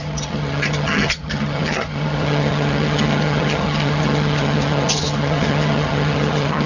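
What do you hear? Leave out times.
Corrugated plastic flexible conduit being handled and a plastic wire tie being fastened around it.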